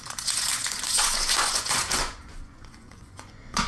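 A foil trading-card pack wrapper torn open and crinkled for about two seconds, then quieter handling of the cards and a single sharp click near the end.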